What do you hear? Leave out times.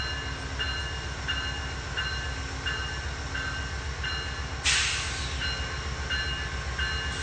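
Amtrak Pacific Surfliner passenger train moving slowly past, its diesel locomotive running with a low, evenly pulsing rumble and a bell ringing repeatedly.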